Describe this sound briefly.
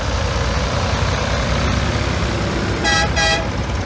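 Vintage tractors driving slowly past in convoy, their engines giving a steady running noise.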